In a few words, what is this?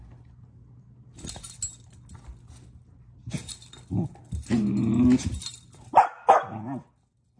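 dog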